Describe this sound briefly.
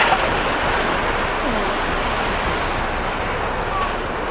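German class 52 2-10-0 steam locomotive 52 7596 hauling a passenger train away at full steam.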